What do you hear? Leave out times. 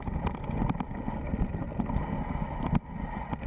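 Wind rumble on the microphone with the rattling and knocking of a mountain bike and its mounted camera jolting over a rocky dirt trail.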